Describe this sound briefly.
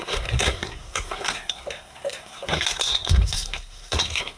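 Hair tools (curling irons, straighteners and their cords) clattering and scraping as they are packed by hand into a plastic drawer: irregular clicks and knocks.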